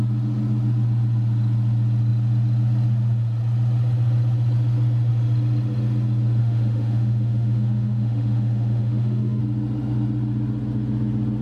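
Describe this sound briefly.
A 2004 Ford SVT Cobra's supercharged 4.6-litre DOHC V8 idling steadily.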